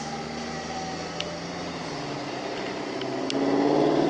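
Fire rescue truck's diesel engine running as the truck drives away, fading out. About three seconds in there is a sharp click, and another vehicle's engine and tyre noise grows louder as it approaches.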